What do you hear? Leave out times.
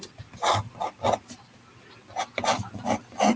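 Black ink pen drawing on paper.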